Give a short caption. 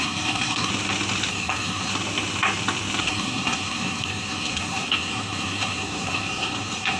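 Aluminium pressure cooker heating on a gas burner: a faint sizzling hiss with a handful of irregular sharp ticks.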